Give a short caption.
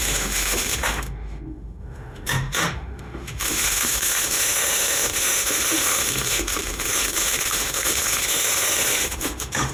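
Clear plastic packaging bags crinkling and tearing in irregular bursts as they are opened and pulled off the parts of a mini tripod table, with a few sharp knocks.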